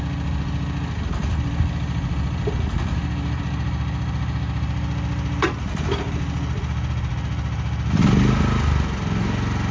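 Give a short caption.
AGT QH12 mini excavator's small engine running steadily, swelling and easing as the hydraulics work the boom, bucket and thumb and the machine travels on its rubber tracks. A few sharp metallic clanks come through along the way.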